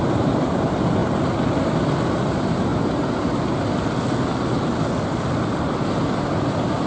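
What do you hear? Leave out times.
Steady rush of surf breaking at a river-mouth inlet, mixed with the drone of large fishing boats' engines as they push in through the waves.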